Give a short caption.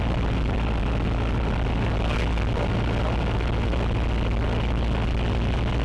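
Cessna 150's four-cylinder Continental O-200 engine and propeller running at a steady drone.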